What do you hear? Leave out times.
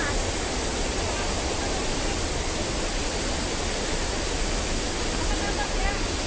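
Steady rushing of flowing water, an even hiss that holds without breaks, from the stream or waterfall in the forest below.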